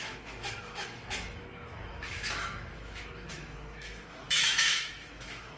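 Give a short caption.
Pencil scratching on a concrete wall in a run of short strokes as a line is drawn along a spirit level.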